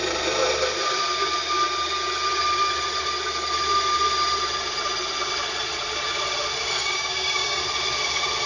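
Einhell TC-SB 200/1 benchtop band saw running with a steady whine while its blade cuts into a thick wooden board.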